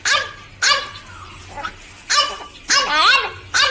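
A dog barking in about five short, pitched barks with uneven gaps between them.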